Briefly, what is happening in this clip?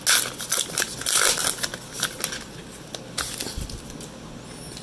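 Foil wrapper of a 2019 Topps Allen & Ginter baseball card pack being torn open and crinkled by hand.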